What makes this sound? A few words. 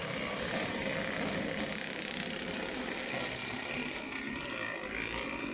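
motorcycle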